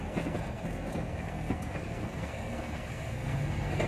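A vehicle's engine running at low speed with road noise, heard from inside the cab on a rough, narrow road, with a few sharp knocks or rattles near the end.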